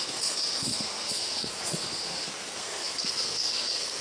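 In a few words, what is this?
outdoor ambience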